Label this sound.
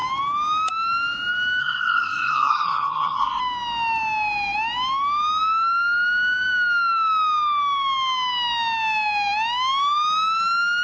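siren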